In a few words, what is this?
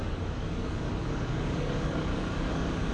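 train horn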